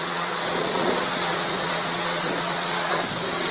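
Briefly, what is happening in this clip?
Kärcher K5.740 electric pressure washer running: the pump motor hums steadily under the hiss of the high-pressure water jet spraying a plastic picnic table.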